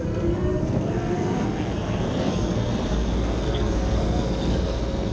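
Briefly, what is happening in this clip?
Formula SAE race car driven hard on a track.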